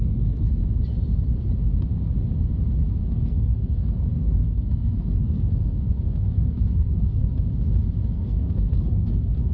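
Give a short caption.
Steady low rumble of an Airbus A320 cabin in flight on approach: engine and airflow noise heard from a window seat, with a few light clicks over it.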